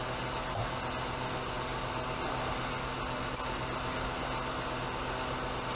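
A running appliance gives a steady low hum with an even hiss over it. A soft click comes a little under a second in.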